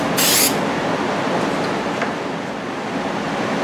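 3M Super 77 spray adhesive hissing from its aerosol can: one burst ends right at the start and a second short burst comes about half a second in. After it there is only a steady low background hiss.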